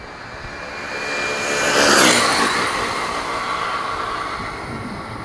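1/5-scale Redcat Rampage MT RC monster truck passing at high speed on a speed run. Its drivetrain whine builds, peaks loudly about two seconds in as it goes by, then drops in pitch and fades away.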